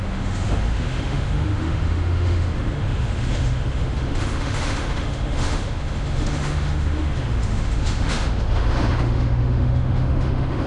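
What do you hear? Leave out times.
Dennis Dart single-deck bus heard from inside while driving: the engine's pitch rises and falls several times as it speeds up and changes gear, with frequent short knocks throughout.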